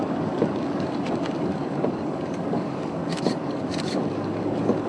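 Steady road and engine noise inside a car's cabin while driving, with a couple of short sharp ticks about three and a half and four seconds in.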